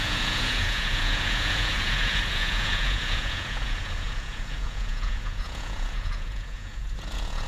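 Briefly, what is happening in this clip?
Motorcycle engine running while riding.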